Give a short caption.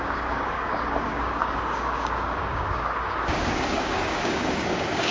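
Steady rush of a river in flood, an even hiss of moving water.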